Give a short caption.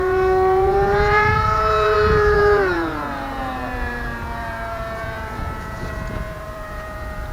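Electric motor and propeller of an E-flite Scimitar radio-controlled model plane in flight, a steady whine.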